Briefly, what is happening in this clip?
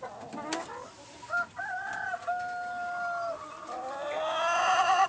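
Chickens clucking.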